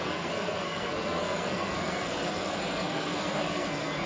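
JCB Fastrac tractor's diesel engine running steadily under load as it pulls a plough through the soil.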